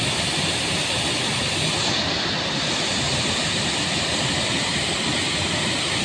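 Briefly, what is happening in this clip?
Water pouring down a dam spillway.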